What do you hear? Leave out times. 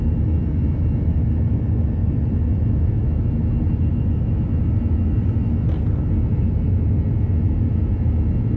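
Airbus A321-211 cabin noise from a window seat over the wing during the climb after takeoff.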